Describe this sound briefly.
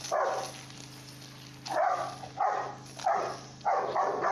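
Rottweiler barking at a goat in a long series of short, quick barks, in runs with brief pauses between them.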